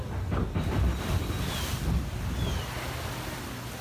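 Water rushing and churning around a theme-park ride boat as it moves along the river channel, over a low rumble, with wind buffeting the microphone.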